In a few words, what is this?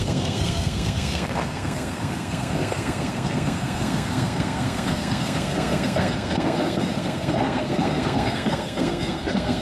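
steam train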